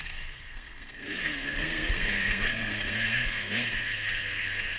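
KTM 125 two-stroke dirt bike engine being ridden hard: it eases off briefly near the start, then revs up and down over and over as the throttle is worked, with a raspy exhaust note.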